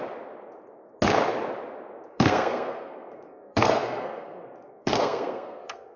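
Five pistol shots from a 9mm Glock 17 fired one-handed, spaced about a second and a half apart. Each report echoes and dies away over about a second.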